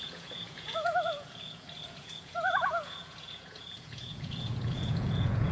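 A high chirp repeating steadily about three times a second, with two short warbling, bird-like calls. A low rumble swells up over the last couple of seconds.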